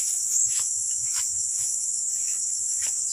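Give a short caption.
A steady, high-pitched chorus of insects buzzing continuously, with a few faint clicks.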